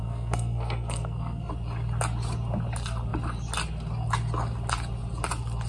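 Close-up chewing of a tuna burrito: irregular wet mouth clicks and smacks several times a second, with a fresh bite near the end. A steady low hum runs underneath.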